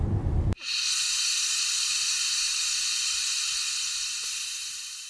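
Low rumble inside a Chevrolet Camaro chase car cuts off under a second in. It gives way to a steady high hiss of breathing gas flowing through the supply hose into a full-pressure flight suit's helmet, which fades out near the end.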